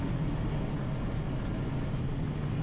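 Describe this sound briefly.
Kubota M7060 tractor's diesel engine running steadily while driving its PTO-driven 80-inch Pronovost snowblower, the engine pitch rising and falling now and then. A few sharp clicks or knocks sound over it.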